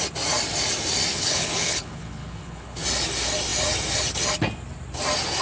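Airbrush spraying paint: a steady hiss of air and paint that cuts off briefly twice as the trigger is let go. A single click comes just before the second pause.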